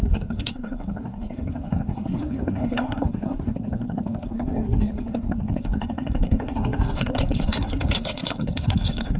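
A small wooden boat's engine running steadily: a low, even drone with a rapid rumble underneath. Scattered sharp clicks and knocks are heard throughout.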